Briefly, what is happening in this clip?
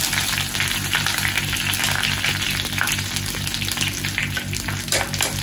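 Mustard seeds spluttering in hot oil in an iron kadai, with scattered sharp pops: the tempering (tadka) stage of the curry.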